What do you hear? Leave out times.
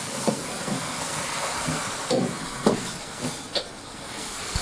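Shark-fin braise boiling hard in a wok on a commercial wok range: a steady hiss of steam.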